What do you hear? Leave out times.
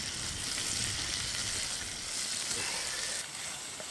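Fish fillets frying in butter in a pan over an open fire: a steady, high sizzling hiss.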